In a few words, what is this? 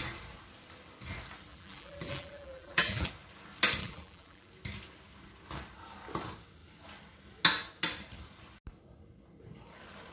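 cooking pot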